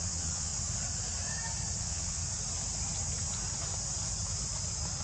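Steady, high-pitched chorus of insects with no breaks, over a constant low rumble.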